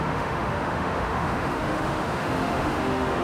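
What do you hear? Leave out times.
Road traffic on a city street.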